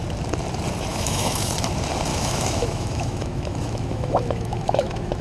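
Wind buffeting the action-camera microphone as a steady low rumble, with light water sloshing as a hand lowers a bass back into the lake shallows to release it. A couple of small ticks about three and a half and four and a half seconds in.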